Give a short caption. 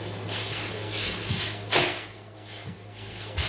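Scattered clicks, knocks and short scraping strokes as a rigid foam insulation board is handled, scored and cut with a utility knife, over a steady low hum.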